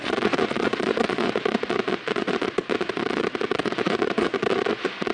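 Fireworks crackling: a dense, rapid run of sharp pops and snaps that thins out and stops a little after five seconds in.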